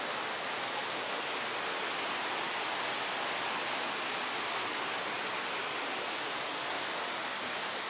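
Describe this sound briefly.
Steady rushing of the White Drin's water at its spring, a constant even hiss of fast-flowing water with no breaks.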